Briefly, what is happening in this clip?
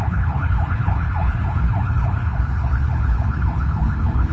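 Emergency vehicle sirens.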